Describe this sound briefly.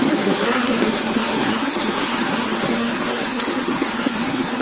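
Motorboat engine running, a steady low hum, over churning and splashing water from the boat's wake.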